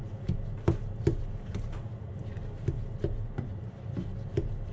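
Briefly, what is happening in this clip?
Wooden spatula stirring and mashing blueberries in a stainless steel saucepan, with irregular knocks and scrapes against the pot, over a steady low hum.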